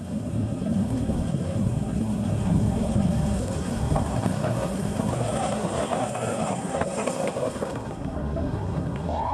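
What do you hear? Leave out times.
Small steam train approaching, its running noise of wheels on rail growing louder as it nears.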